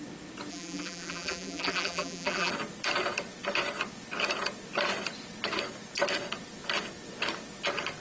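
Small aluminium drill-press vise being wound by its hand knob: a run of clicks and rattles, about two a second, from the threaded screw and the sliding jaw. It starts about a second in.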